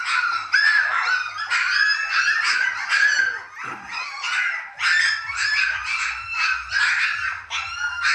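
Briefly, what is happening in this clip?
A litter of three-week-old Dalmatian puppies whining and squealing, many short high-pitched cries overlapping almost without pause.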